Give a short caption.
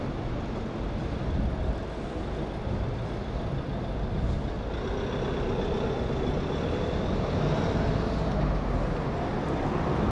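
Street traffic.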